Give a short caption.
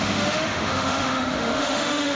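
50 hp outboard engines on tunnel hull race boats running at racing speed, several at once, their pitches wavering and shifting as the boats pass.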